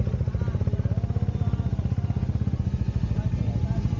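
Motorcycle engine idling close by: a steady, rapid low throb of exhaust pulses, with faint voices in the background.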